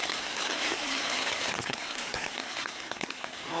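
Rain falling steadily, with frequent sharp taps of single large drops landing among it.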